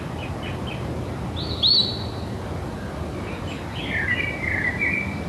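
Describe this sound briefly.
Wild birds singing.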